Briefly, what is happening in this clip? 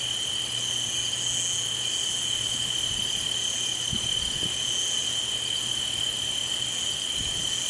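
Crickets trilling in one unbroken high tone, with a higher insect call swelling now and then above it. A few faint low rumbles come and go underneath.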